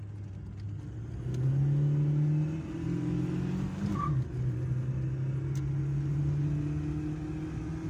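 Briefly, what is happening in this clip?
Tofaş Doğan SLX's 1.6-litre fuel-injected engine, running on LPG, pulling hard, heard from inside the cabin.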